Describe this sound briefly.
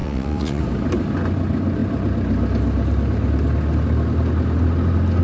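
Motor vehicle engine running at road speed, heard from inside the cab, with steady tyre and road noise.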